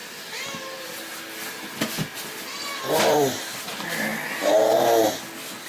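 Two short, drawn-out vocal calls, the second longer and louder, about a second and a half apart.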